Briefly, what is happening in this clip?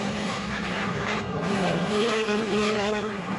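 Several 85cc two-stroke motocross bikes revving hard, their buzzing engine notes overlapping and repeatedly rising and falling in pitch as the riders accelerate and shift.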